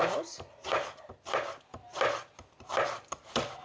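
Kitchen knife slicing a tomato on a plastic cutting board: six even cuts, each a sharp knock of the blade on the board, about two thirds of a second apart.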